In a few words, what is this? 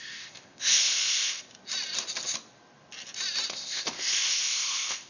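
robot motor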